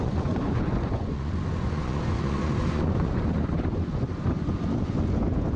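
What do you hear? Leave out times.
Racing go-kart engine at full throttle, heard from on board the kart, its steady high pitch wavering a little with a few brief drops in level as the driver lifts for corners.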